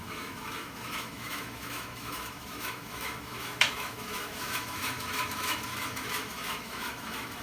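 A single sharp click of a kitchen cabinet door about three and a half seconds in, over a steady background hum that cuts off suddenly near the end.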